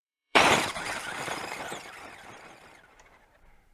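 Electric RC truck launching hard on loose dirt: a sudden burst, about half a second in, of motor and spinning tyres spraying dirt and grit. It fades over about three seconds as the truck drives away.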